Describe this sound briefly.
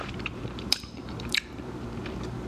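Mouth sounds picked up close to the microphone as a man sips and tastes shochu.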